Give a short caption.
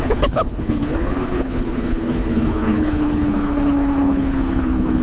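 Kawasaki Ninja 400 parallel-twin engine pulling hard.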